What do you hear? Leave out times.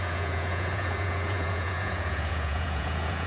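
Mitsubishi BD2F bulldozer's diesel engine running steadily with a loud, even low drone.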